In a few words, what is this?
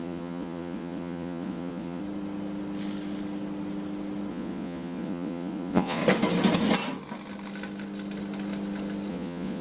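microwave oven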